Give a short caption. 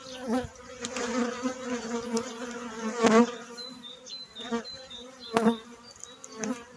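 Honeybees buzzing around an open hive in a steady hum, with scattered clicks and knocks as the wooden frames are handled.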